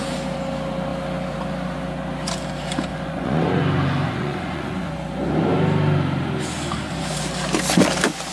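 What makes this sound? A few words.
car engine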